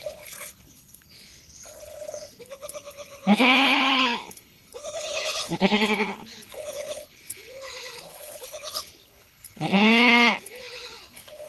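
Goats bleating: three loud, drawn-out bleats about three and a half, five and a half and nine and a half seconds in, with shorter, softer bleats between them.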